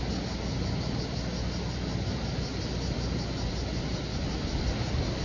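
Steady seaside ambience: a continuous low rumble of wind and surf. Above it runs a fast, regular high pulsing, about four to five beats a second.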